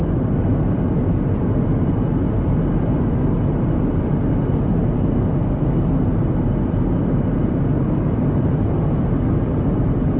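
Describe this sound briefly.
Steady engine and airflow noise inside the cabin of a Boeing 737-800 descending on approach, a constant low rumble and rush from its CFM56-7B turbofans and the air over the fuselage.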